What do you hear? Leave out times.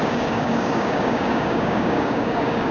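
N700-series Shinkansen train pulling out of the station and accelerating away.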